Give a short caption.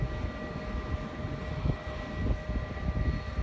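Steady turbine whine holding several high tones, from parked Sikorsky CH-53E Super Stallion helicopters during pre-flight checks, over a ragged low rumble.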